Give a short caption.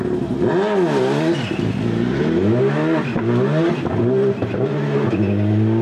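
Rally car's engine revved hard in repeated rising and falling bursts as the car works itself free from the hedge it slid into.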